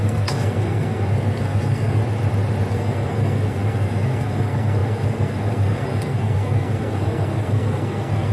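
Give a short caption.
Steady low machine hum with a hiss over it, unchanging throughout, from a kitchen where fish in asam sauce is simmering in a pan; a faint tick or two.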